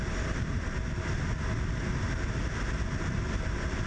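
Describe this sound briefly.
Snowmobile engine running under way over a heavy steady rumble.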